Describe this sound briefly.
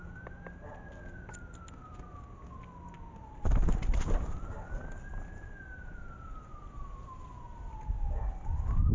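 Emergency vehicle siren wailing over and over: each cycle sweeps up quickly.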